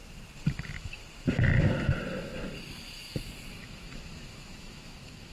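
A scuba diver breathing through a regulator underwater: a loud rumbling burst of exhaled bubbles about one and a half seconds in, followed by a softer hiss of the next inhale, with small clicks throughout.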